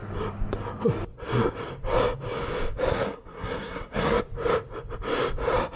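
A person breathing hard in quick, rhythmic gasps, about two breaths a second.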